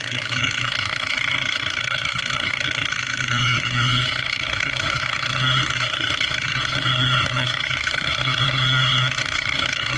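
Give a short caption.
Radio-controlled model helicopter's motor and rotor running steadily in flight, heard from on board.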